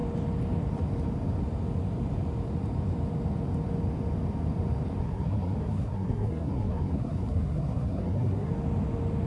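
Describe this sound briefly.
Cabin noise inside an Airbus A319 airliner in flight, heard from a window seat: its CFM56 jet engines and the airflow make a steady low rumble, with a constant hum running through it.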